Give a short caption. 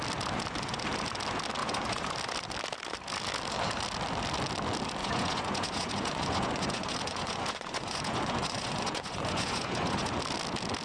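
Wind rushing over the microphone of a camera riding on a moving bicycle: a loud, steady rush with a few brief dips.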